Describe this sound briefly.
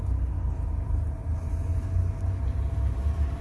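Portable 5 kW diesel parking heater running steadily: a low combustion rumble with the blower motor's whine slowly rising in pitch and getting louder as the heater ramps up after its smoky start-up.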